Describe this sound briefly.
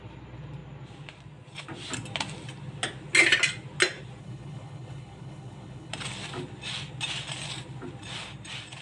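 A spatula scraping, rubbing and pressing a paratha on a hot iron tawa (griddle) in irregular strokes as it is fried and turned, over a steady low hum.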